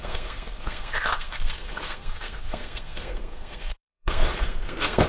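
Scattered small clicks, clinks and rustles of hand tools and parts being handled, with a brief break to silence about four seconds in.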